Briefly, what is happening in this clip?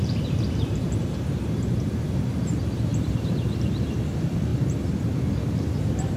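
Outdoor ambience.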